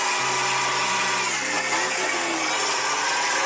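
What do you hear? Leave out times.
Truck engine revving up and down under load.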